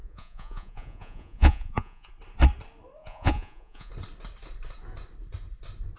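Paintball markers firing: three loud, sharp pops about a second apart, followed by a rapid run of fainter pops, about three a second, in the second half.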